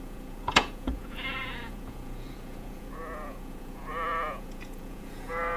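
Sheep bleating four times, each a short quavering call, with a sharp click about half a second in.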